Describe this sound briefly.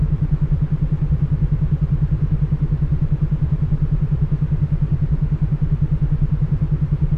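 Brainwave-entrainment beat track: a steady low hum that pulses rapidly, over a constant rushing noise, unchanging throughout.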